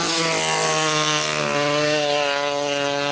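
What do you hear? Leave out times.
Several vintage racing go-karts' small engines running at high revs together, their pitches overlapping. Each rises as a kart accelerates and falls away as it lifts for the corners.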